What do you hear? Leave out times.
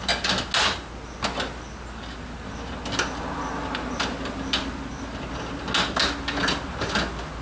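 Old wiring being pulled and handled behind a Jeep's steel dash: scattered clicks, knocks and rattles of wire and metal parts.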